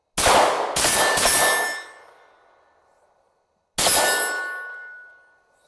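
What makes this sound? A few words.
pistol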